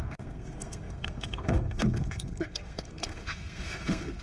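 A bunch of keys jangling: a scatter of light clicks, with two louder knocks close together about two seconds in.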